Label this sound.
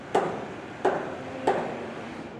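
hammer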